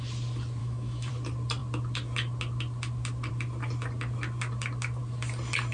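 A person making rapid mouth clicks, sharp and irregular at about five a second, starting about half a second in, over a faint steady low hum.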